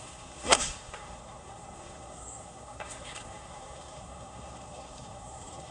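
Golf tee shot with a four iron: a single sharp swish-and-crack as the club sweeps through and strikes the ball, about half a second in. A fainter pair of clicks follows about two and a half seconds in.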